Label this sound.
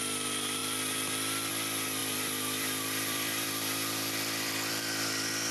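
engine and grinder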